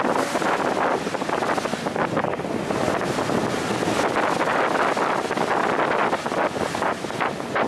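Wind buffeting the microphone aboard a moving Star Ferry: an uneven, gusting rush, mixed with the ferry's running noise.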